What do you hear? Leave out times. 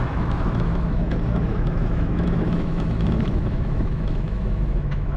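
Motor vehicle engine running with road and traffic noise: a steady low engine hum.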